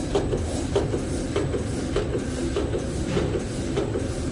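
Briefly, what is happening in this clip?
Roll-to-sheet cross-cutting machine running, sheeting silicone-coated sandwich wrapping paper.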